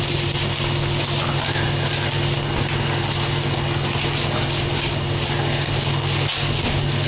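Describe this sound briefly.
A kitchen broom's bristles scraping and knocking on a tiled floor as a raccoon grapples with it: scattered clicks and scuffs with a few sharper knocks, over a steady low hum.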